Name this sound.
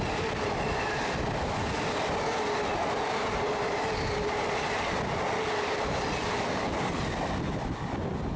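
train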